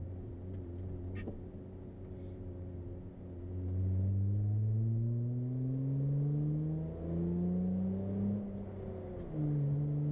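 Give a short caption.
Straight-piped Hyundai Tiburon's exhaust heard from inside the car while driving. The engine note climbs as it accelerates and drops at each upshift.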